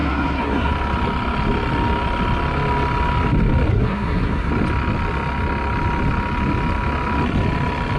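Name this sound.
boat motor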